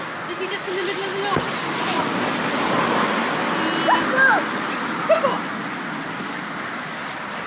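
A football kicked once on a grass lawn: a single sharp thud about one and a half seconds in.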